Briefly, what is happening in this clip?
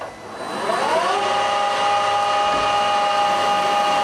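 Knocks and clicks of the lathe's quick-change toolpost being handled.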